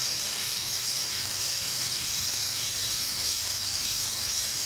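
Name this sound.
freight train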